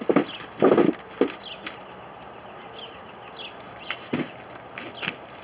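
Dogs moving about, making a handful of sharp slaps and knocks. The loudest is a short cluster about half a second in, and a few single ones come later.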